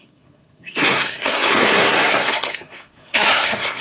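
Plastic packaging crinkling and rustling as it is handled, starting about a second in, in two stretches with a short pause near the end.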